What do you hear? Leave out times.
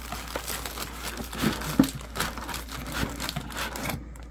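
Cardboard box and plastic packaging being handled: irregular rustling and crinkling as the box is opened and the tray of plastic-bagged parts comes out.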